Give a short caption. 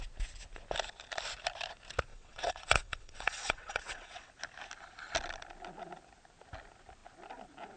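An action camera in its waterproof housing knocking and clicking against the fishing rig as it is handled, with a quick run of sharp knocks.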